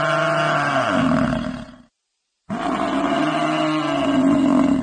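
A large animal's deep, drawn-out roar, heard twice, each about two seconds long with a brief dead silence between; the second is nearly a copy of the first.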